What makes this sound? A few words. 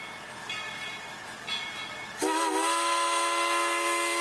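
steam locomotive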